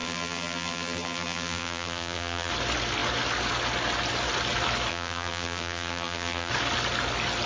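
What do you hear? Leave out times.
Steady running and trickling of swimming pool water as the newly refilled pool circulates.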